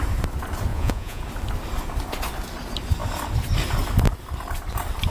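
Wheels of a loaded hand cart rolling over a concrete drive, a steady low rumble broken by irregular clicks and knocks.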